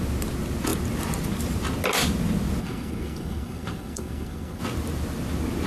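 Small fly-tying scissors snipping off the excess tail fibers at the hook: a few faint clicks and one louder, sharp snip about two seconds in.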